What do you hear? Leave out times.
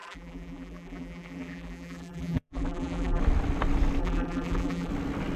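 Wind rushing over a handlebar-mounted camera's microphone and tyre noise on gravel as a loaded bikepacking bike rolls along a gravel road, a loud low rumble with a steady low hum.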